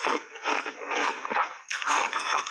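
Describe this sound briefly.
Crunchy shaved ice coated in milk powder being chewed in big bites: a dense, irregular run of crunches and crackles.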